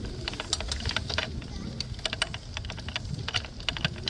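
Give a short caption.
Oslo Bysykkel city bike rattling as it is ridden, with many irregular clicks and knocks over a steady low rumble.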